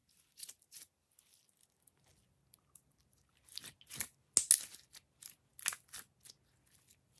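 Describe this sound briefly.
Glossy slime handled by hand, poured from a cup, pressed in a plastic tray and pushed out of a silicone mold. It makes scattered sticky clicks and crackles in irregular bursts.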